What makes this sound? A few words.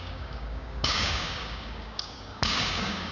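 gym thuds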